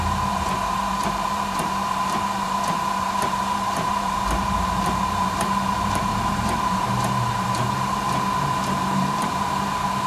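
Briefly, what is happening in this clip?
Fujifilm DX100 Frontier-S inkjet photo printer running through a long print: a steady hum with a high whine and evenly spaced light ticks.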